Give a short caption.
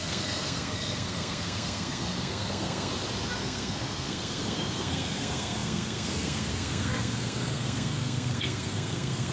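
Steady road traffic noise from passing vehicles.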